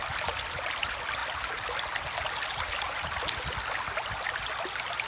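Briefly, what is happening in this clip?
Aquarium water moving: a steady trickling with a fine crackle of bubbles, over a low rumble that swells now and then.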